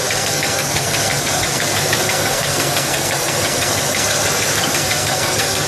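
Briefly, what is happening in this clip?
1965 Buick Skylark Gran Sport's 401 cubic-inch Nailhead V8 idling steadily just after being started, its exhaust beating in a fast, even pulse.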